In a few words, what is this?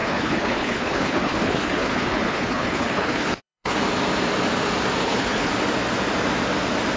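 jet engine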